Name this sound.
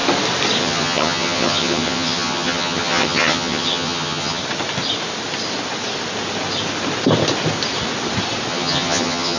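ambience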